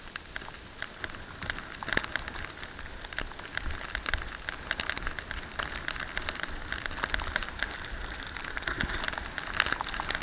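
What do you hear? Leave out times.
Snowboard sliding through snow close to the camera.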